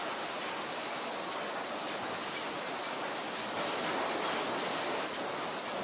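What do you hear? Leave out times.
Sawmill lumber sorting line running: chain transfers and rotary lug wheels carry southern yellow pine boards in a dense, steady mechanical clatter.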